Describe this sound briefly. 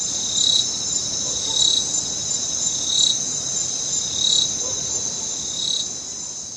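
Crickets and other night insects calling.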